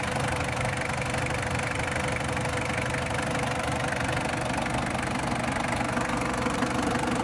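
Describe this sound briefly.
Toyota Land Cruiser Prado's 1KZ-TE 3.0-litre four-cylinder turbo diesel idling steadily, heard close up under the open hood.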